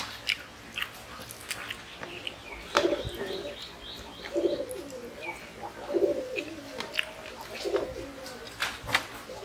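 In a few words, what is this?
dove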